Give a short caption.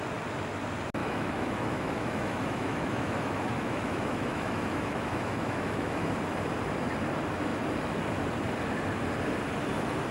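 Steady distant roar of city traffic with airport background noise, an even rumble with no distinct events.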